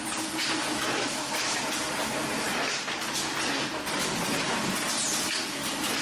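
Corrugated boxmaker with vertical drop stacker running: a steady machine hum broken by frequent sharp clacks, roughly one or two a second.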